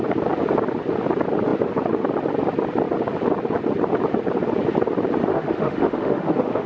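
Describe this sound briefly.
Mondial Maxi Power 40 cm 140 W six-blade fan running on its lowest speed, its airflow blowing onto the microphone as a steady, loud rush of air with constant gusty buffeting.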